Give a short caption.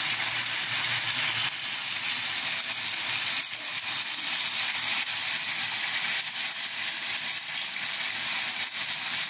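Hot oil sizzling steadily in a wok as flour-coated tofu balls deep-fry.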